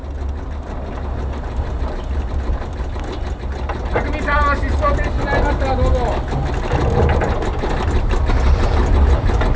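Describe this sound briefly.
Car engine running and revving.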